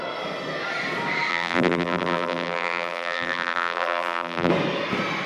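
Two heavy thuds of bodies hitting the wrestling ring's mat, about one and a half seconds in and again about four and a half seconds in. Underneath runs the steady chatter and calls of a small crowd.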